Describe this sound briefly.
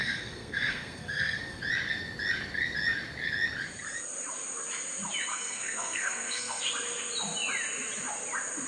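Rainforest wildlife sound in three parts. First a steady high insect drone with a few chirps.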